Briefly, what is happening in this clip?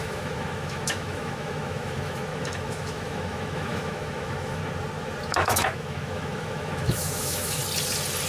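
Kitchen work over a steady background hum.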